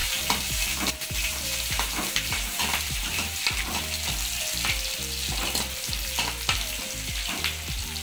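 Small onions sizzling as they fry in hot sesame oil, stirred with a metal slotted spatula that scrapes and clicks against the pan again and again.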